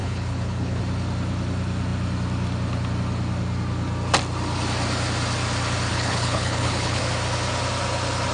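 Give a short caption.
Audi V6 five-valve engine idling steadily.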